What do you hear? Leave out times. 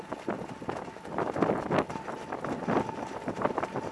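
Hoofbeats of several harness horses trotting on a dirt track, a dense, irregular clatter, with wind buffeting the microphone as the camera moves along with them.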